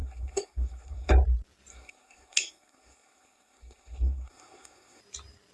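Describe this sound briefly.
Close-miked mouth sounds of eating a soft cupcake: a few sharp wet clicks and smacks over low thumps.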